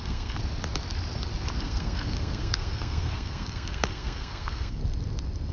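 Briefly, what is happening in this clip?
Wood campfire burning, with frequent sharp crackles and pops over a low steady rumble.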